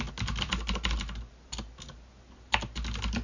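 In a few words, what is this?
computer keyboard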